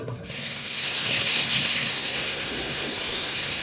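Steady hissing sizzle from a simmering pot of chicken and dumplings as a watery thickening mixture is poured in, starting about half a second in.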